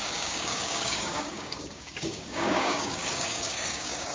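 Water from a garden hose spraying into a fire-damaged, still-steaming engine bay, a steady hiss that eases off briefly about two seconds in, as the last of an engine fire is doused.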